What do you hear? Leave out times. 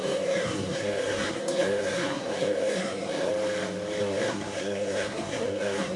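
Eudora Goldkind EU 340 front-loading washing machine running a rinse cycle: a steady motor hum with a held tone while the drum tumbles the wet laundry through the water.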